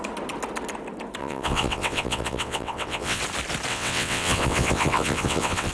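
A rapid, irregular run of sharp clicks or taps, roughly ten a second, faint at first and louder from about two seconds in.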